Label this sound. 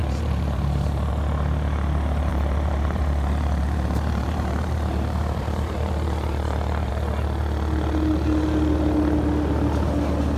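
engine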